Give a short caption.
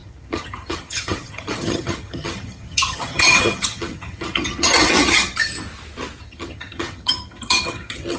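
Two people eating soup: spoons and chopsticks clinking on ceramic bowls, with slurping and chewing, in irregular bursts.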